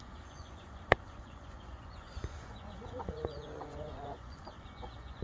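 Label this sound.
chicken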